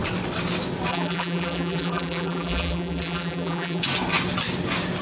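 Close-miked chewing: irregular wet mouth clicks and smacks, with a few louder ones in the second half, over a low steady hum.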